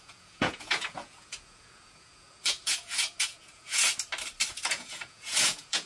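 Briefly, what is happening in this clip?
Hand tools knocking and tapping on bamboo: sharp, irregular strikes, often in quick runs.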